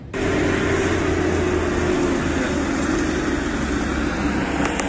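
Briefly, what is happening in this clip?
Road vehicle engine and road noise: a steady low hum under a broad hiss.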